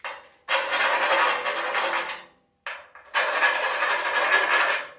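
Rat-tail file rasping inside a hole in a 1978 Dodge pickup's steel frame, in two long strokes of about two seconds each, scraping rust and dirt out of the hole.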